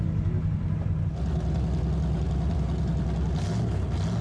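Big off-road truck engine running loud and steady, its pitch rising slightly near the end, with two brief hissing bursts over it.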